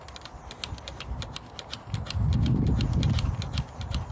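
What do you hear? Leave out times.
Fingers turning the knurled speedometer-cable nut on a Honda CG125 to unscrew it, giving a run of small quick clicks and scratches.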